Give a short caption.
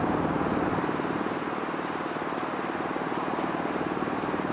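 VR Sr1 electric locomotive running slowly with a train of coaches, a loud steady rumble with a low electrical hum.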